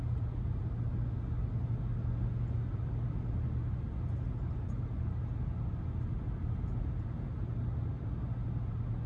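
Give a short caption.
Steady road and wind noise inside the cabin of a NIO ES8 electric SUV cruising at about 110 km/h, with a constant low drone and no engine sound.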